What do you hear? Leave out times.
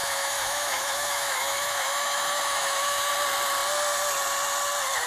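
Electric salt grinder running without a break while it grinds coarse pink Himalayan salt: a steady small-motor whine over a hiss of grinding salt.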